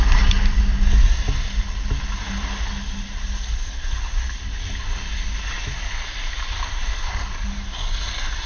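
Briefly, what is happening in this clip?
Skis scraping and hissing over packed snow with wind rumbling on an action camera's microphone during a downhill ski run.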